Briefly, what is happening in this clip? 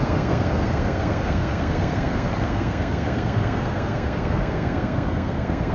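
Steady rushing of river water over a shallow, rippling channel mixed with road traffic noise.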